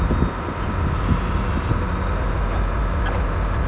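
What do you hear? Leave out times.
An engine running steadily with a low rumble.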